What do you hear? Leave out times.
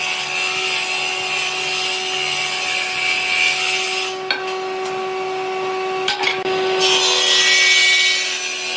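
A few handling clicks.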